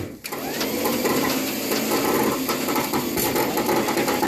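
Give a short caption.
Steady mechanical hum of a running motor, with scattered clicks and knocks.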